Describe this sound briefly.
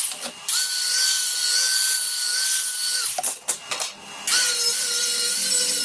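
Small right-angle grinder with a sanding disc running at high speed against the plasma-cut edges of 3/16" mild steel bar, dressing and deburring them.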